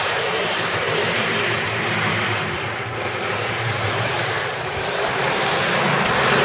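OO gauge model train running on its track: a steady whirr of the motor and wheels on the rails, growing louder near the end, with one brief click.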